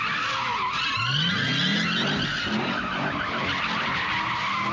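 Car tires squealing continuously as cars spin donuts, with engines revving hard; one engine's pitch climbs sharply about a second in, and again shortly after.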